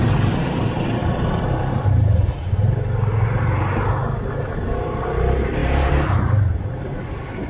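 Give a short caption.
Motorcycle engine running as the bike pulls away and rides along the road.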